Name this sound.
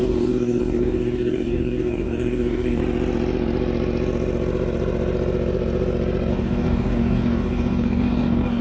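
motorcycle engine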